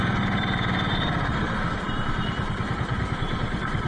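Bajaj Avenger's single-cylinder engine running steadily as the motorcycle rolls along at low speed.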